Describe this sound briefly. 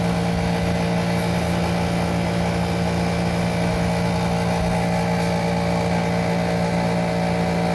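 Steady motor hum that does not change: a constant low drone with several higher steady tones above it.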